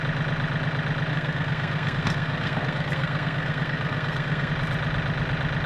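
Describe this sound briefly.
Compact tractor's diesel engine running steadily with a front-end loader in use.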